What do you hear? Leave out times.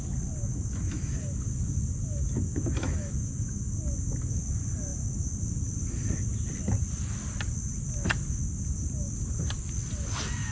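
Steady high-pitched drone of insects over a low rumble.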